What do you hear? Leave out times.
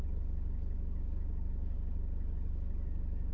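Steady low rumble of a vehicle driving on a paved road, tyre and wind noise with no engine note standing out.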